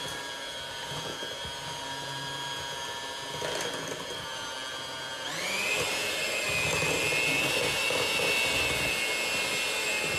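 Corded electric hand mixer running with its beaters in cake batter, beating in flour: a steady motor whine that steps up to a higher speed about five and a half seconds in and grows louder.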